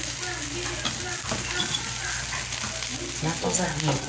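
An egg omelette with ground beef, ham, cheese and tomato paste sizzling steadily in a frying pan.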